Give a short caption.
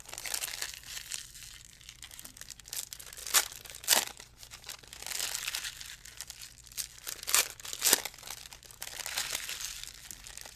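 Foil wrappers of baseball card packs crinkling and tearing as the packs are opened, with repeated sharp clicks and snaps from the cards being handled and stacked.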